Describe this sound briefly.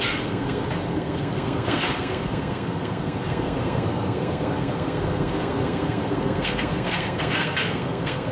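Steady, loud roar of a busy commercial kitchen: a large aluminium pot at a full boil over its burner.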